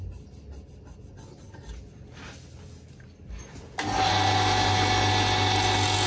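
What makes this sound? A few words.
wood lathe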